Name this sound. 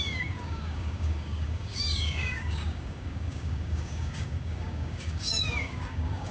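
kitten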